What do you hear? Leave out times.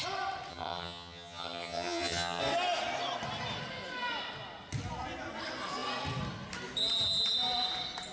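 A basketball dribbled on a hardwood gym floor.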